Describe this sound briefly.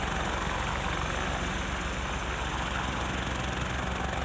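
Bell 430 twin-turbine helicopter hovering close by.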